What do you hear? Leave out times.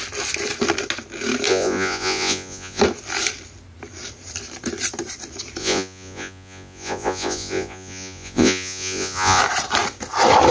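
Gloved hands handling a replica Webley top-break revolver and a stiff leather holster: on-and-off rubbing and rustling, broken by a few sharp clicks from the revolver's action.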